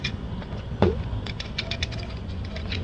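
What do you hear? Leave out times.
Scattered light clicks and taps of hard plastic parts being handled as a Bluetooth speaker's plastic housing is pulled apart and its small button piece lifted out.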